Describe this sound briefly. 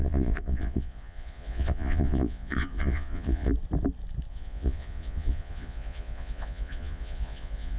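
Water sloshing and bubbling against an underwater camera while a diver handles a speared Atlantic bonito.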